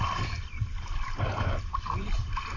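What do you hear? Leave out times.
River water splashing and sloshing as people move through it with a fishing net, with irregular low thumps.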